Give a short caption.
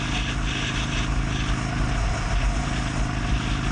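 Motorcycle engine running steadily at road speed, heard from the handlebars with wind rush and road noise.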